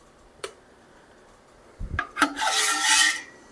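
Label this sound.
spoon scraping pot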